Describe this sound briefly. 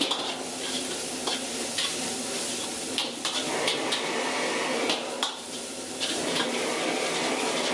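Fried rice sizzling in a wok as a metal ladle stirs and scrapes it, with frequent clanks of metal on the wok.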